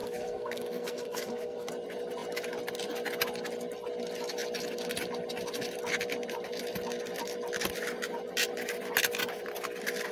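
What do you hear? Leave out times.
Paperboard pieces of a 3D jet plane puzzle being handled and slotted together: irregular scratching, rubbing and light clicks of cardboard on cardboard, over a steady faint hum.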